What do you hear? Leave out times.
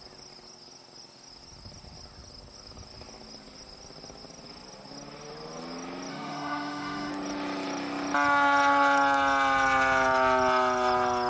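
Engine of a radio-controlled Pitts Special model biplane in flight, a buzzing tone.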